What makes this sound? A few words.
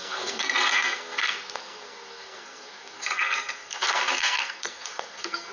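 angle grinder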